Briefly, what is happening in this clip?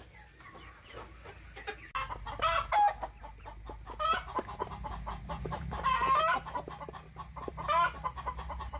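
A flock of chickens clucking over and over while they feed, with many short ticks of beaks pecking pellets from a plastic feeder tray.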